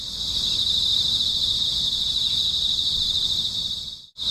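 Insects buzzing in a steady high-pitched chorus with a fast shimmer. It breaks off for an instant near the end, then resumes.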